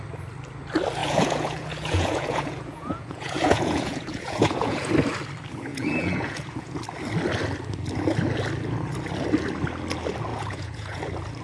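River water splashing and sloshing close by in irregular bursts, starting about half a second in, as inner tubes are paddled along by hand.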